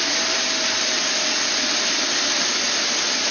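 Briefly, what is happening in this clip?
Home-made kerosene-fuelled gas turbine with a centrifugal compressor running loud.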